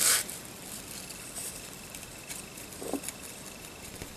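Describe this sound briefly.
Scattered small clicks and rustles of fingers handling a miniature plastic gun barrel close to the microphone.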